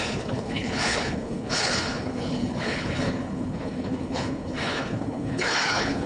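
A person breathing heavily, with several sharp, hissing breaths in and out spaced irregularly. The loudest comes about five and a half seconds in.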